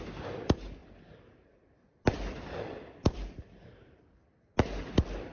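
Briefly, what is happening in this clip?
Consumer firework cake (aerial repeater) firing shot after shot.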